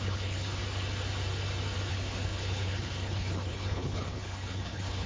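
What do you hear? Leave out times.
Pickup truck engine idling steadily while still cold, with a constant low hum underneath.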